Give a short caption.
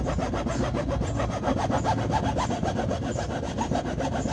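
Hacksaw cutting through PVC pipe with quick back-and-forth strokes.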